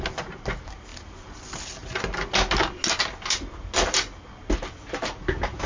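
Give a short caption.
Irregular light clicks, taps and paper rustles of cardstock and craft tools being handled on a desk.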